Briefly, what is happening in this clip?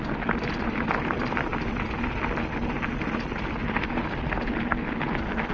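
Bicycle tyres rolling over a loose gravel track, a steady crunch made of many small irregular ticks over a low rumble.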